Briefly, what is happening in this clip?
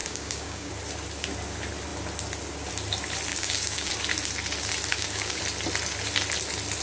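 Hot oil sizzling in a metal kadai as onions and spices fry, with a metal spatula clicking and scraping against the pan as it stirs.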